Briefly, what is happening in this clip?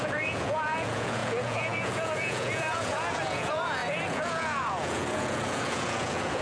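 A field of dirt-track Modified race cars running hard, with many engines overlapping and their notes wavering up and down as the cars pass.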